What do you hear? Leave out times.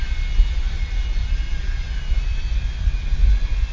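Low, uneven rumble of outdoor city background noise, with faint background voices.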